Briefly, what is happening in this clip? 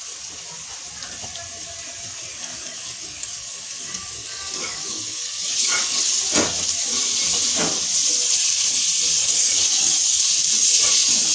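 Julienned carrots and green capsicum sizzling in hot oil in a metal pot as they are stir-fried, with a metal ladle scraping now and then.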